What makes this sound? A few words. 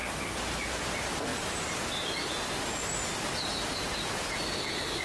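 bird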